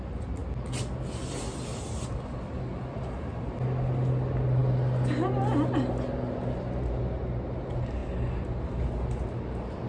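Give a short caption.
Paper envelope and papers being handled and opened by hand.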